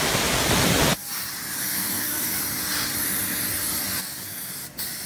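Holztek RT1325V CNC router's spindle and bit running as a steady hiss over the board, loud for about the first second, then dropping sharply to a softer, higher hiss with a short dip near the end.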